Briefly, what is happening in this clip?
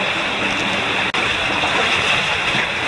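Falling water in a cave streamway.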